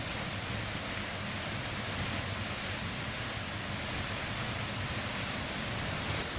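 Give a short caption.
Falling Springs Falls, a tall free-falling waterfall, pouring onto the rocks below: a loud, steady rush of falling water and spray, heard from close below and behind the falls.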